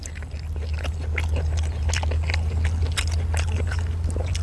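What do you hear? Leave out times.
Close-up chewing of grilled chicken, with many sharp wet mouth clicks and crunches, over a steady low rumble.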